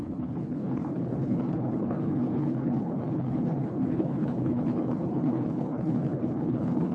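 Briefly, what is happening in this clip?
Steady drone of a jet airliner's cabin in flight: engine and airflow noise, deep and even, with a faint steady hum.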